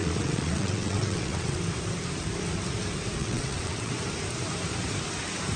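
Heavy rain pouring down on a flooded street and on a tarp awning overhead, a steady hiss with a low rumble underneath.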